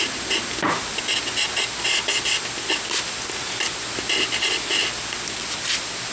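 Pencil scratching on paper in short strokes while lettering a word, with one sharp knock about half a second in.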